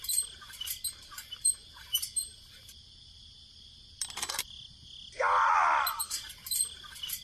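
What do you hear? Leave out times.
A thin steady whine with scattered clicks and a short falling squeal.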